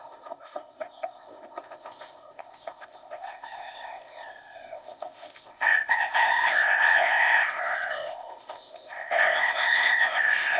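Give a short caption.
Several gamefowl roosters crowing one after another, about seven loud crows, some overlapping, with quieter clucking between them.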